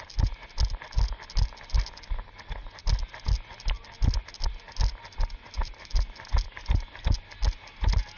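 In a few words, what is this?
footsteps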